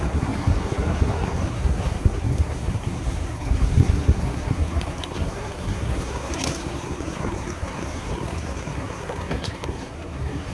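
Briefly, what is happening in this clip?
Wind rumbling on the microphone while riding a bicycle.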